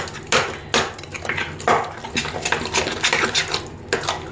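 A utensil stirring a thick lentil, yogurt and dill mash in a glass bowl, clinking and scraping against the glass in irregular strokes, with the loudest knock about two seconds in.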